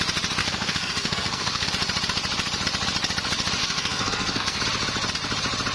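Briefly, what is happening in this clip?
Homemade belt-driven circular saw bench ripping a waru (sea hibiscus) log lengthwise into battens: the blade cutting steadily through the wood over its drive engine running.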